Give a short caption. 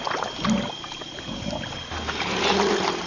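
A group of wild boar grunting and splashing as they wallow in a muddy waterhole. The grunts are short, low and irregular.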